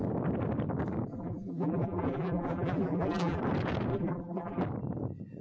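Strong gusty storm wind buffeting the microphone: a loud, low rushing that swells and eases, with a strong gust about three seconds in.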